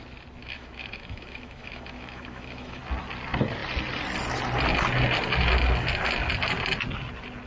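Gondola cable car cabin passing a line tower: the grip and haul rope run over the tower's sheave rollers, giving a few knocks, then a rumbling clatter with rapid clicks that builds and fades over about four seconds. A steady low hum of the moving cabin runs underneath.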